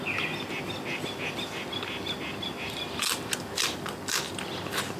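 Birds chirping faintly, then three loud, sharp crunches about three to four seconds in from chewing crisp raw bitter gourd.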